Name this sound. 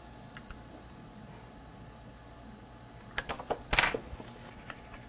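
hand tools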